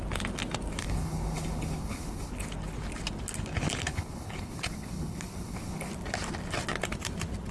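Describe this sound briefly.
Prairie dog biting and chewing the green husk of a whole ear of corn: irregular crisp crunches and crackles as its teeth work the husk.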